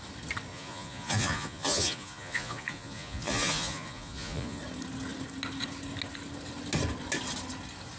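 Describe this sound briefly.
Metal spoon clinking and scraping in a stainless steel bowl of brine as boiled mushrooms are spooned out into a glass jar. About a dozen irregular clinks.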